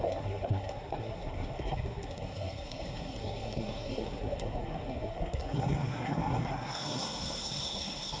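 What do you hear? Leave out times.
Scuba breathing heard underwater.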